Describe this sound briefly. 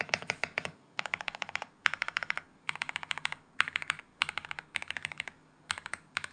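Typing on a GMK67 custom mechanical keyboard built with polyfill, a tape mod and lubed stabilizers.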